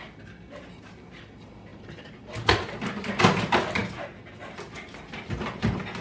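A hunting dog sniffing and panting in quick, short breaths, nose to the gap under a kitchen cabinet, tracking a rat by scent. The sniffing starts about two and a half seconds in.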